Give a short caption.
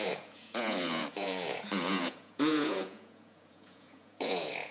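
A baby blowing raspberries: about half a dozen short, wavering, buzzing bursts with brief pauses between them.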